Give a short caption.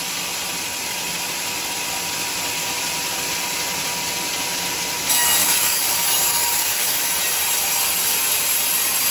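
Sawmill band saw running as its new blade rips lengthwise through a teak beam.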